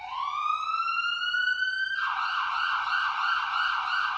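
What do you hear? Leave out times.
Ambulance siren: a wail that falls and rises.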